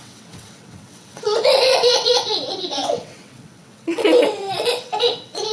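A baby laughing in two long bouts, the first starting a little under one and a half seconds in and the second about four seconds in.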